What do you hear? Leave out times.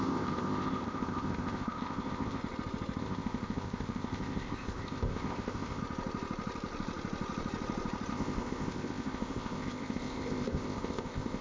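A minibike's 212cc single-cylinder four-stroke engine running under load while being ridden.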